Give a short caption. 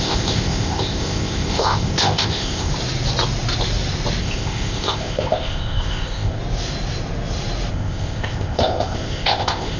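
Fried rice being stir-fried in a large wok: a steady sizzle.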